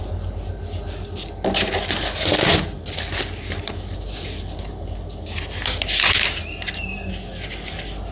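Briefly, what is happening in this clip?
Handwriting strokes: a pen scratching across the writing surface in short scratchy bursts over a low steady hum.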